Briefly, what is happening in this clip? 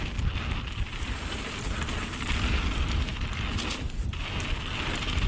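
Mountain bike descending a wet trail: wind buffeting the microphone over the hiss and crackle of tyres rolling through wet dirt and gravel, with a few brief lulls.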